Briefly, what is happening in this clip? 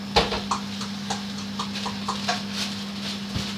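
Spinach leaves wilting in oil in a frying pan, with a quiet sizzle and a few sharp knocks and clatters of pan and utensils.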